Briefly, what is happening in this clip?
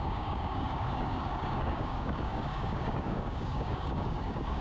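Steady wind rush buffeting the microphone of a road bike's camera at about 25 mph, mixed with the hum of riding on asphalt.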